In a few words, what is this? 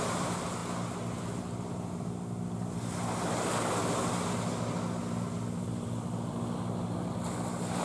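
waves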